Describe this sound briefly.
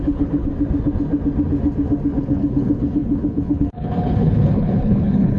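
Running noise of a New Orleans St. Charles Line Perley Thomas streetcar, heard from on board.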